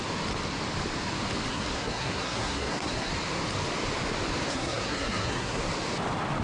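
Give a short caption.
Steady rushing of a woodland brook running over rocks, an even hiss.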